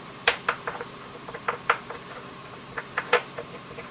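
A dozen or so faint, irregular clicks and taps as fingertips and fingernails dab and press embellishment mousse onto a small molded clay piece on a craft sheet.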